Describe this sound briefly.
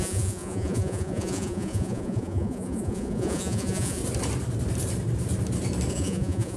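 Bus in motion heard from inside.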